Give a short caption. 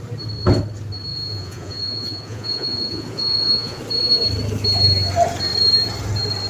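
Outdoor street ambience.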